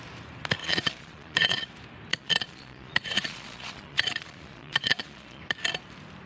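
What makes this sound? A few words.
hoe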